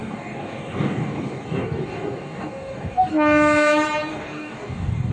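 A goods train hauled by a WAG-9 electric locomotive rumbles and clatters over the rails. A little past halfway, the locomotive's horn sounds one blast of about a second, just after a short chirp.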